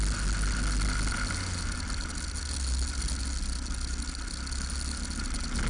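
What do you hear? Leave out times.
Go-kart engine running flat out on track, its pitch wavering up and down through the corners, under a heavy low rumble, with a few sharp knocks.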